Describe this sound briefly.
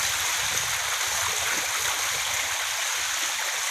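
Bicycle front wheel pushing through shallow floodwater, a steady rushing splash of water.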